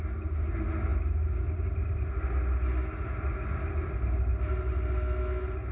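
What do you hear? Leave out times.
Airboat engine and propeller running steadily, with wind buffeting the microphone.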